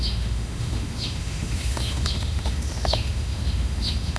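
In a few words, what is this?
bird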